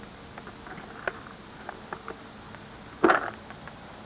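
Boiled corn and wheat particles tipped from a baiting spoon into a plastic bucket: one short rattle of wet grains about three seconds in, with a few small clicks in between.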